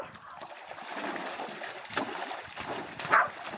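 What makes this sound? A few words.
dog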